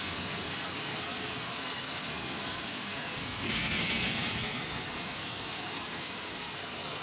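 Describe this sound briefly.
Steady hiss of a hand-held heating torch blowing on polyethylene lining as it is worked onto a steel mixer shaft.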